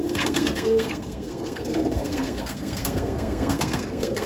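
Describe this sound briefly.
A loft full of racing pigeons cooing, many birds at once in a steady overlapping chorus, with a few short sharp sounds now and then.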